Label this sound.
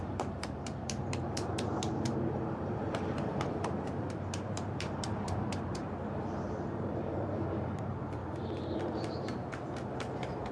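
body slapping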